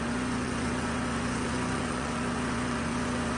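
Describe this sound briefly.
Engine noise from a Miller Trailblazer engine-driven welder running on DC to jump-start a dead excavator, which will not start on its own batteries.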